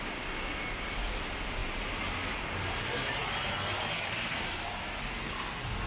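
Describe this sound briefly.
Street traffic: a steady rumble of cars on the road.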